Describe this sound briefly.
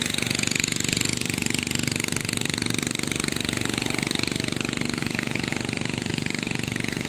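An engine running steadily with a fast, even pulsing beat, over a hiss.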